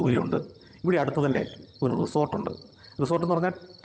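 A man talking in Malayalam in short phrases, with a steady high cricket trill behind the voice.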